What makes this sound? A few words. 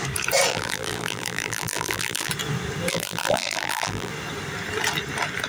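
plastic bag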